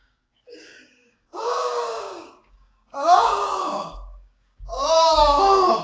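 A man's voice letting out three long, breathy, wavering bursts of barely held-in laughter in a row, each about a second long.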